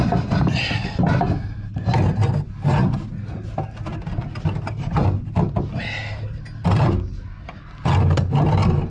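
Irregular knocks, clunks and scrapes of a cast-iron exhaust manifold being worked loose and manoeuvred out of a 7.3 IDI diesel's engine bay by hand, metal against metal.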